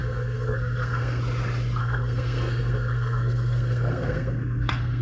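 Thick potato leek soup being ladled from a saucepan into a ceramic bowl: soft liquid sloshing and pouring over a steady low hum, with a single sharp clink about five seconds in.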